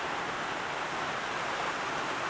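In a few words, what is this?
rain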